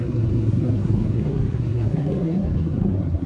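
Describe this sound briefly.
Motorcycle engine running steadily while riding through a town street, with faint voices in the background.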